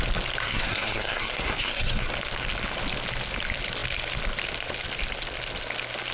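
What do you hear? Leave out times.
Breaded chicken tenders deep-frying in hot oil at about 350°F: a steady crackling sizzle of bubbling oil.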